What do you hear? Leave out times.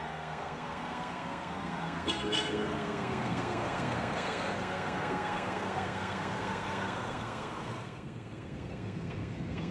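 Busy street traffic.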